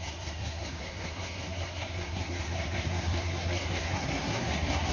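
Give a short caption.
WDM-3D diesel locomotive's ALCO engine pulling a passenger train away from the station.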